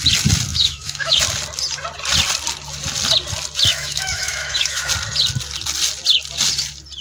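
Birds chirping: short falling chirps about twice a second. Beneath them, the crinkle and rustle of a clear plastic bag being handled around a branch.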